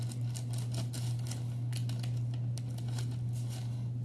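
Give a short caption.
Table knife cutting through soft cookie dough and tapping on parchment paper over the counter: irregular light clicks and paper rustles. A steady low hum runs underneath.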